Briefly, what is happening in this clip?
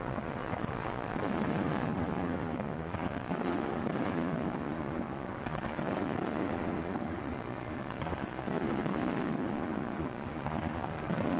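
Aerial fireworks shells bursting one after another, booms and crackles overlapping with no pause.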